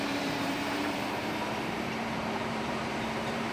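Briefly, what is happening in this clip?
Kobelco crawler excavators' diesel engines running under work, a steady hum whose pitch shifts several times.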